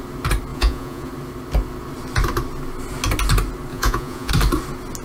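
Computer keyboard keys being typed to enter a terminal command: a slow, irregular scatter of faint clicks.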